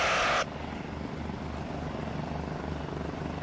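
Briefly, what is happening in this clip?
Single-engine light plane's piston engine running steadily at takeoff power during its takeoff roll.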